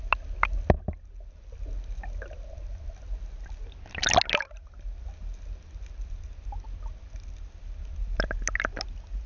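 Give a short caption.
Muffled water noise from a camera held under the surface: a steady low rumble with scattered sharp knocks and clicks.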